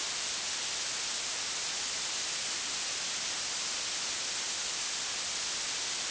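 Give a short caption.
Loud, steady static hiss like white noise, cutting in suddenly out of dead silence with no speech or room sound under it: an audio fault in the recording or its encoding rather than anything in the room.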